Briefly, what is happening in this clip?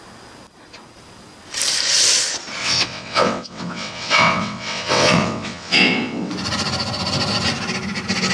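Hand carving tools working wood: a series of separate scraping cuts from a steel gouge.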